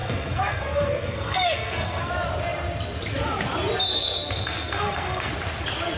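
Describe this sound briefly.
Basketball dribbling and sneaker squeaks on a hardwood gym floor, with players' and spectators' voices echoing in a large hall.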